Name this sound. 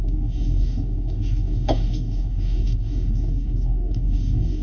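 background hum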